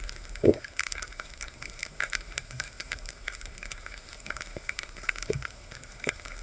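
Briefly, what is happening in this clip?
Muffled underwater sound heard through a submerged camera.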